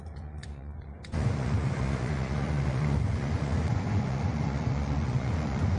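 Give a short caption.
In-cabin sound of an air-cooled Volkswagen Beetle driving, its flat-four engine and road noise running as a steady loud drone.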